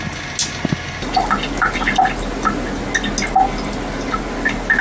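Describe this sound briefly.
Thin stream of tap water trickling and dripping into a ceramic bathroom sink.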